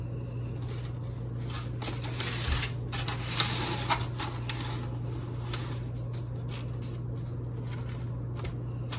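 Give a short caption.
Hands rubbing seasoning into the skin of a raw turkey in an aluminium foil pan.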